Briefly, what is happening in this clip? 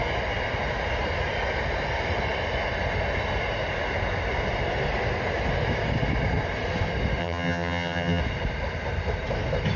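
Container freight train wagons rolling past close by.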